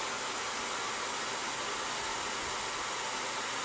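Steady background hiss, even and unchanging.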